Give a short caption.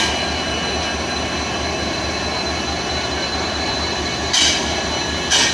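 Sharp metal clanks, about seven at irregular intervals, some of them ringing, from work to put a derailed railway coach back on the rails, over a steady low machine hum.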